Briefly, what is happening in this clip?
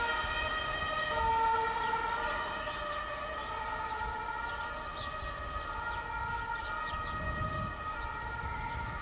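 Air horns of a BR232 diesel locomotive blown in a long series, switching back and forth between tones, over the low rumble of the locomotive.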